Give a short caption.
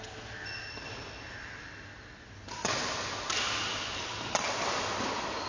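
Badminton rackets striking a shuttlecock.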